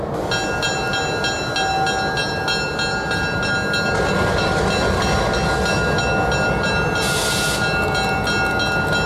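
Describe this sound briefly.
A pair of MLW FPA diesel cab units pulling a passenger train away, the engines' rumble growing steadily louder as the train comes closer.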